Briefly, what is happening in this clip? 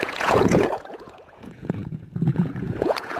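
Seawater splashing and sloshing around a phone as it is dunked under the surface and lifted out again.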